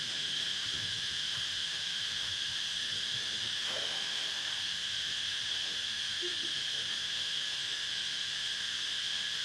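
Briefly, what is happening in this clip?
Insects droning steadily in a high, unbroken chorus.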